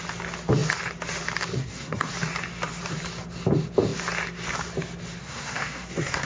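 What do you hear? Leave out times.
A clothes iron being pressed and slid over paper laid on a foam sheet: scraping and rustling of paper, with a few sharper knocks as the iron is set down and shifted, over a steady low hum.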